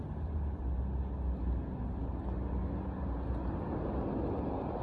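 A steady, loud outdoor rumble with a rough noisy hiss above it, heaviest in the low end. Nothing stands out from it.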